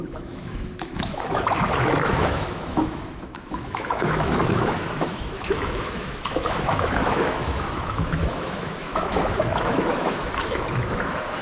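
Kayak paddle strokes in water: a splash and drip from the blades every couple of seconds as the kayak is paddled through a flooded rock tunnel.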